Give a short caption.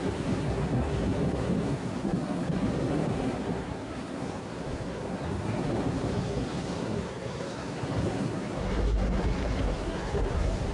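Hurricane wind gusting at 40 to 55 mph with driving rain, loud and rising and falling in swells.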